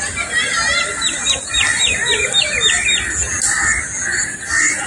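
A bird calling faintly in a quick series of short, high, falling notes, about four a second, for roughly two seconds. There is one short click a little after the calls.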